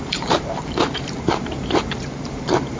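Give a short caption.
A person eating raw blue swimmer crab salad close to the microphone.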